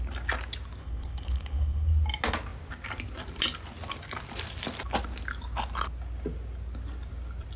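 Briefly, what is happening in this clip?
Close-miked eating sounds from beef tartare and sea urchin nigiri. First come scattered small clicks and handling noises as lemon is squeezed over the sushi.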